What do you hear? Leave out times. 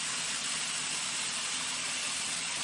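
Portable band sawmill's engine running steadily, with a continuous hiss over it.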